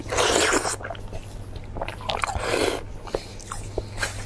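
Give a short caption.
Close-miked sounds of a person eating saucy braised meat with her mouth and gloved hands: wet biting, tearing and chewing with many small clicks and smacks.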